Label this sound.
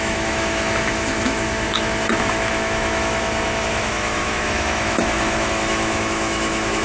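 hum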